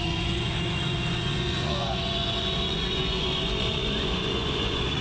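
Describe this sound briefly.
Helicopter engine and rotor running on the pad just before takeoff, heard from inside the cabin as a loud steady drone and whine, its pitch slowly rising as it comes up to speed.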